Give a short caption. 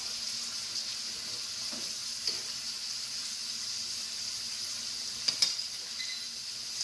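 Sliced bell peppers, snow peas and onions sizzling steadily in a hot frying pan while being stirred with a wooden spatula, with a few light clicks from the spatula against the pan.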